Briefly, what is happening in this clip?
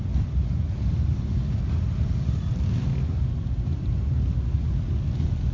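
Steady low rumble of many large touring motorcycles with riders aboard, lined up along the street, mixed with traffic.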